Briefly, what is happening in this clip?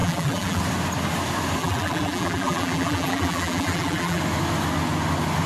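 Maxxi Bimo 102 rice combine harvester running steadily while harvesting, its engine and threshing machinery making a constant mechanical noise.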